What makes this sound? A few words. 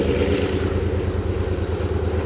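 diesel locomotive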